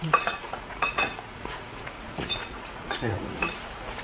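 Cutlery clinking against plates and dishes during a meal: several light, separate clinks spread through a few seconds.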